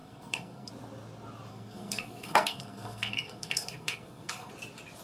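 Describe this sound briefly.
Light clicks and taps of a plastic cup and utensils against a steel bowl while ragi flour is tipped in.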